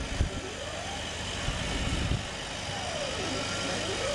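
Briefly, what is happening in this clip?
AbleTec ABJ6040 laser engraving and cutting machine running a cutting job: a steady mechanical rush of its fans and air supply.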